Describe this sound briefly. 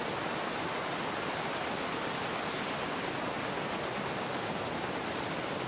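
Wind rushing over the microphone of a camera on a moving motorbike: a steady, loud roar that all but buries the motorbike's engine.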